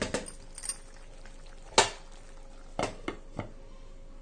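Wooden spatula stirring rice in a metal cooking pot, a few quick scrapes and clicks at the start, with one sharp knock about two seconds in. A few clinks follow near the end as a glass lid is set on the pot.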